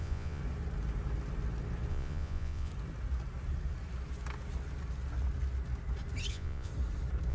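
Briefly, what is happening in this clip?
Steady low rumble of a car heard from inside its cabin.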